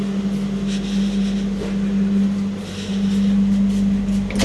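Steady electrical hum of a stationary passenger train carriage's onboard equipment, with a short knock about four and a half seconds in as the gangway door is passed.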